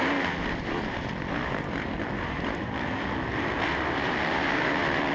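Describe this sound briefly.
Kawasaki KX450F single-cylinder four-stroke motocross engine at race pace, heard from onboard the bike, revving up and dropping back over and over as the rider shifts gears and rolls the throttle through the corners and jumps.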